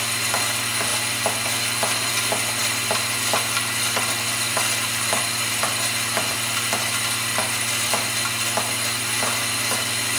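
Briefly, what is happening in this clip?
G60T vibratory bowl feeder running: its drive gives a steady low hum while small metal rings rattle and clatter continuously as they are shaken up the spiral track and out along the feed rail.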